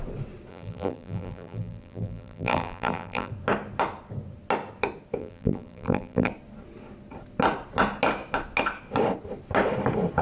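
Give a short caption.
Metal spoon stirring a thick paste in a small ceramic bowl, clinking and scraping against the bowl's sides in quick irregular runs of taps with short pauses between them.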